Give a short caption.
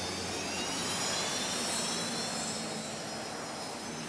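Unlimited hydroplane's turbine engine running loud.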